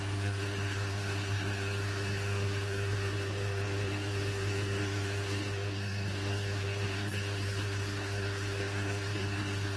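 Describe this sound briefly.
Boxford lathe running steadily with a low motor hum while turning a small pin.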